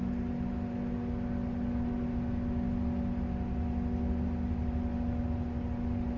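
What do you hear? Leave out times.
Boat engine running steadily at low speed while docking: a continuous deep drone with a hum that holds one pitch throughout.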